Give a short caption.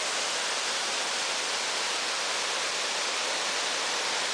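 The Chagrin Falls waterfall on the Chagrin River: a loud, steady rush of falling water that does not change.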